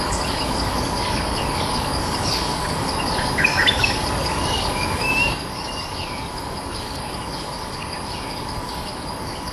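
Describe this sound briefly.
Stripe-throated bulbuls calling.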